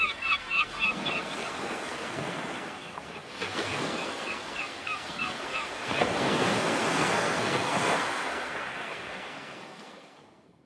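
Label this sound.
ocean waves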